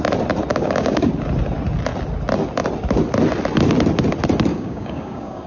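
Aerial fireworks going off: a rapid string of bangs and crackles for about five seconds, then fading away.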